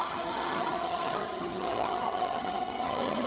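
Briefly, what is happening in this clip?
A red Meitetsu electric express train pulls away from the platform. Its motors whine and rise in pitch as it picks up speed, and its wheels clatter in a string of clicks over the rail joints.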